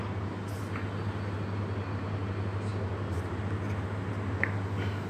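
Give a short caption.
Steady low hum of the billiard room.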